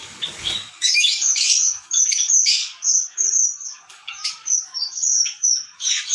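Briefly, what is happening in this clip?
Lovebirds chattering in a steady stream of rapid, high-pitched chirps.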